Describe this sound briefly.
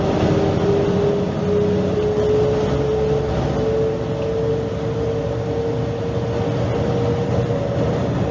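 Mercedes-Benz O345 city bus's diesel running under way.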